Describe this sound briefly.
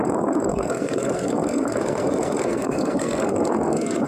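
Small motorbike running while it is ridden at a low, steady speed. The engine and road noise stay at an even level throughout.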